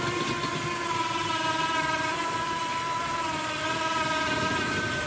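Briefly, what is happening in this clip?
Electric hoist motor lifting a loaded straw basket out of a pasteurization tank.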